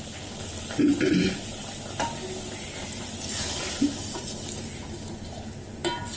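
A spoon stirring rice and water in a cooking pan, with a short cluster of knocks and scrapes about half a second in and a few lighter clicks later, over a steady faint hiss.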